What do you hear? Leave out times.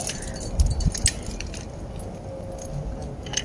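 Metal climbing gear, carabiners and quickdraws, clinking and jingling in a few scattered light jingles.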